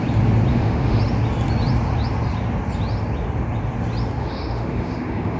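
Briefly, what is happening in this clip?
Outdoor garden ambience: many short high bird chirps over a steady low hum.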